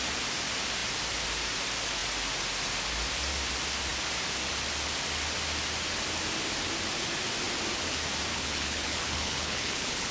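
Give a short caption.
Steady rain falling on trees and foliage: an even hiss, unchanging throughout.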